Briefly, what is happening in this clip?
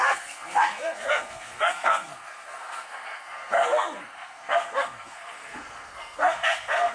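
Hunting dogs barking and yelping in clusters of quick, sharp barks.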